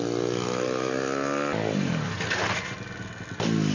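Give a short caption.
Small motorcycle engine revving up and easing off again and again as the rider brakes, slides and accelerates through tight turns.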